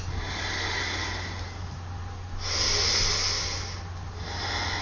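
A woman's faint, slow breathing while she holds a yoga lunge: about three long breaths, each a soft hiss, over a low steady hum.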